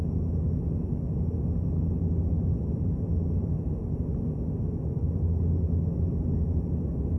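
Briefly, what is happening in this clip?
Bombardier Q400's Pratt & Whitney PW150A turboprops and six-bladed propellers droning steadily inside the cabin on final approach: a deep, even hum with a faint thin high whine above it.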